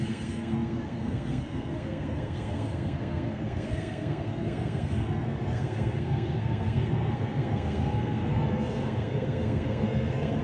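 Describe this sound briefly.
NFTA Metro Rail light-rail car running through the subway tunnel, heard from inside the car.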